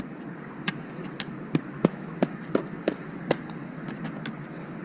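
A run of sharp, irregular knocks and clicks, about eight louder ones a third to half a second apart, over a steady background hiss.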